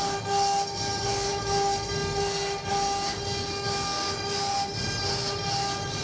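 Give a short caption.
CNC router running while carving MDF.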